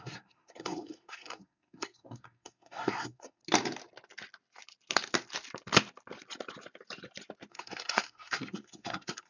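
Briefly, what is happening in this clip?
Wrapping on a box of baseball cards and its foil packs being torn open and crinkled, in irregular crackling spells with a few short pauses.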